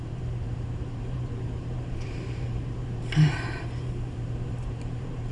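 Steady low mechanical hum, with one brief short noise about three seconds in.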